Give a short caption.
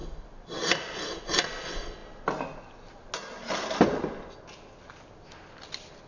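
Steel parts being handled and clamped on a workbench: a round steel plate shifted and clamped onto steel box section with a bar clamp, giving metal scraping and a series of irregular knocks.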